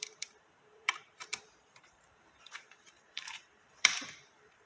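Irregular metal clicks and clinks of a ratchet and its square drive being fitted into a transmission case plug and worked, with the sharpest clack near the end.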